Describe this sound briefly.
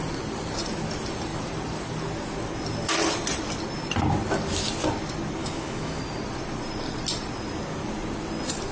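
A few sharp metallic clicks and clinks.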